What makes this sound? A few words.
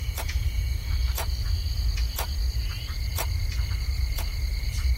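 clock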